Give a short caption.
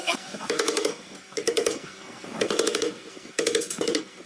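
Wooden mallet striking a steel chisel in quick bursts of rapid taps, chopping out a shallow rectangular recess in the edge of a wooden cabinet side.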